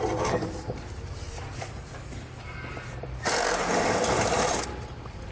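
Ratchet turning a 13 mm socket, backing out the bolt that holds the exhaust hanger to the frame rail. The tool noise is loudest in a burst of about a second and a half, a little past halfway through.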